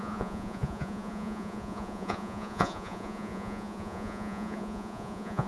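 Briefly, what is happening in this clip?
A few sharp clicks and clinks of a metal jar lifter and glass pint canning jars against the aluminium pressure canner as the jars are lifted out.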